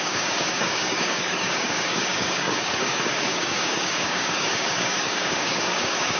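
Steady hiss with no clear event in it: the background noise of the recording, with no speech.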